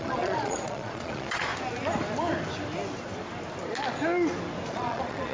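Softball bat striking the ball about one and a half seconds in, one sharp crack with a brief ring, amid players' voices and calls. Another sharp click comes about three and a half seconds in, followed by a loud shout.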